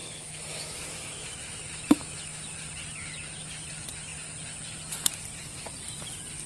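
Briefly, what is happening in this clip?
Rural outdoor ambience: a steady high insect drone and a low hum, faint bird chirps, and about six sharp, isolated clicks or knocks.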